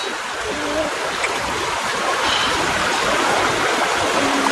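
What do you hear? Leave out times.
Shallow, rocky river rushing steadily over stones, with a few brief sharp splashes.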